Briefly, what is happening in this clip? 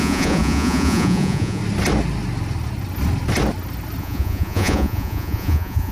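Heavy-equipment diesel engine working, its pitch shifting with load, with several sharp knocks spread through the first two-thirds.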